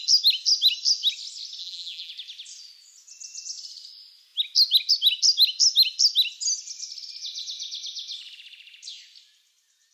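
Birdsong: quick runs of high, repeated chirps in two bursts with a short lull between them, fading out about nine seconds in.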